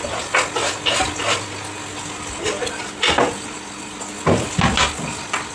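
Intermittent sharp scratches and light knocks as a nail-tipped wooden scribe is turned against an MDF board to score out a circular speaker hole, heard sped up. A quick cluster of strokes comes near the end.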